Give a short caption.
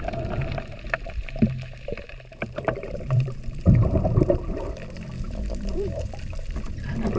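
Muffled underwater noise from a submerged camera: water rushing and gurgling against the housing as the diver swims, with a few short low hums.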